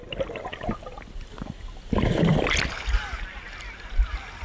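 Water sloshing and gurgling around an action camera's waterproof housing as it is dunked under the sea surface and brought back up, with a louder splash about two seconds in as it breaks the surface.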